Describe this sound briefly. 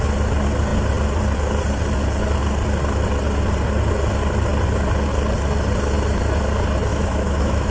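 Helicopter sitting on the helipad with its engine and main rotor running steadily, a constant drone with a strong low hum, as it runs on the ground before lifting off.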